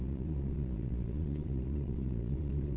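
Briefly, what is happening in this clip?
Steady low rumble inside the cabin of an Airbus A320-232 in flight: the drone of airflow and its IAE V2500 engines, heard from a window seat while the airliner descends toward landing.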